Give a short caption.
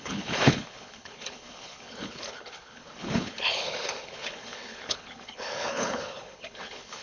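A hiker climbing a steep aluminium ladder and rock: irregular clunks and sharp knocks of boots and gear, with short rustling scuffs between them.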